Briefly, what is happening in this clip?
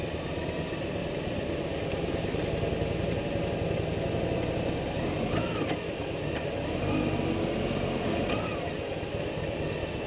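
Motorcycle engine running at low speed, with steady road and wind noise.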